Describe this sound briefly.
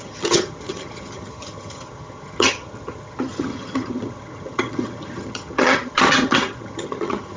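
Makeup products and containers clicking and clattering on a table as they are handled.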